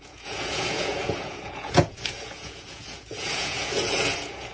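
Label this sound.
soap paste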